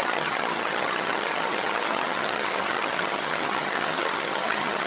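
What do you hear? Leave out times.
Small rocky stream running over boulders: a steady rush of water through shallow riffles.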